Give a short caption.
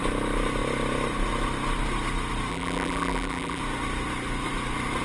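Dirt bike engine running steadily at low trail speed, heard from a helmet-mounted camera.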